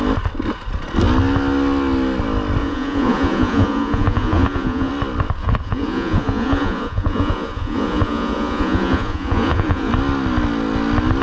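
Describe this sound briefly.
Dirt bike engine revving up and down over and over as the throttle is worked along a rough, rocky trail, with some clatter from the bike over the rocks.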